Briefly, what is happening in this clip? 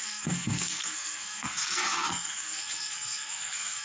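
A fork stirring and scraping a thick, sticky flour batter in a stainless steel bowl.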